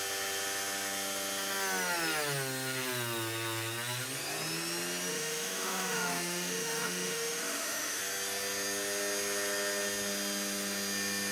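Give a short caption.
Dremel rotary tool with a sanding drum running and sanding into EVA foam, a steady motor whine over a rough sanding hiss. The whine sags in pitch and recovers several times as the drum is pressed into the foam and eased off.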